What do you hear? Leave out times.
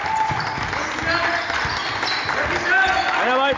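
A basketball game in a large sports hall: the ball bouncing on the court floor amid the players' movement. Loud voices ring out over it.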